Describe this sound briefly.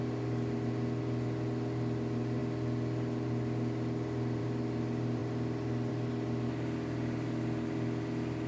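Band sawmill's machinery running steadily with a continuous engine-like hum.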